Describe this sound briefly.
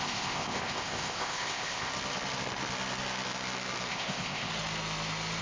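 Snowmobile engine running while riding across snow.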